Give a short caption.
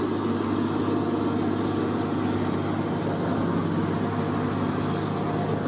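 Diesel engine of an old tandem-axle cargo truck pulling slowly up a grade, passing and moving away.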